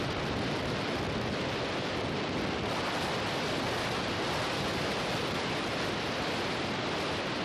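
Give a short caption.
Wind rushing in through the open windows of a moving car and buffeting the microphone: a loud, steady roar.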